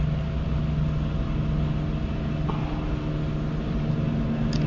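A steady low mechanical hum from an engine or motor, holding several even tones without change. A brief faint click comes near the end.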